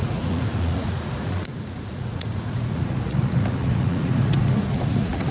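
Light metallic clicks and clinks of bonsai wire and wiring pliers as a ficus branch is wired, a few scattered clicks, over a steady low motor hum.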